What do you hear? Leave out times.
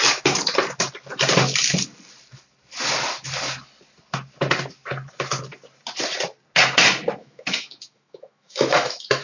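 Packaging being handled and opened.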